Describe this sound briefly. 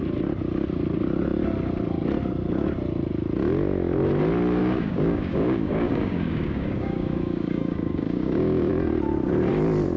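TM EN300Fi fuel-injected four-stroke single-cylinder dirt bike engine under load, revving up and falling back several times as it climbs a rocky trail, with clattering from stones and the chassis.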